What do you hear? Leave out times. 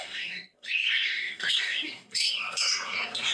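Indian ringneck parakeets chattering in rapid, high chirps and squawks.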